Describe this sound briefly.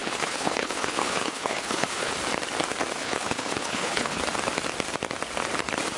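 Heavy rain falling steadily on a nylon tent fly and the forest leaf litter around it.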